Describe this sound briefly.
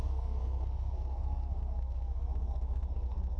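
MBTA commuter rail train of bilevel coaches passing.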